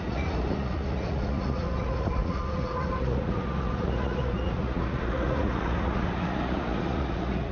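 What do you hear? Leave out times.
Amtrak Pacific Surfliner bi-level passenger cars rolling past close by: a steady, loud rumble of steel wheels on rail, with faint thin squeals from wheels and brakes coming and going as the train slows into the station.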